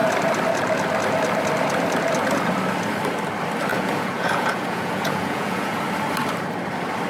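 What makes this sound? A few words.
sewing machine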